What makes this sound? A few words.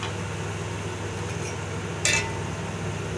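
pot and utensil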